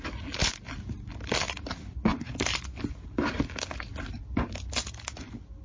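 Hands squeezing and pressing thick slime: a string of crackly, squishy pops, one every half second to a second.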